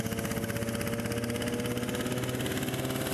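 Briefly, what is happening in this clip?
Portable rice thresher driven by a small engine, running steadily with a constant low hum and a pitched whine that slowly sags and recovers over the threshing noise of the drum.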